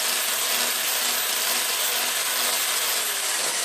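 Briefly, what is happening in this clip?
Angle grinder with a sanding disc running steadily against a wooden axe handle, with a high whine.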